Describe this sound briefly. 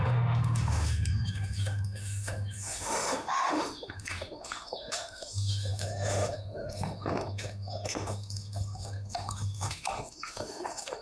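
Close-up eating sounds of rice and fish being eaten by hand: wet chewing and many small mouth clicks, with a low hum coming and going in the background.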